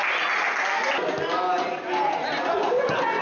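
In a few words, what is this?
crowd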